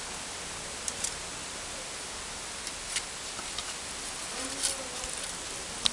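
A few light sharp clicks of hard plastic, the loudest near the end, as a rabbit noses the sliding disc of a plastic treat-puzzle toy, over a steady hiss.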